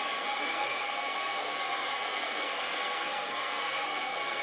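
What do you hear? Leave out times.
Small hand-held hot-air dryer drying freshly applied chalk paste.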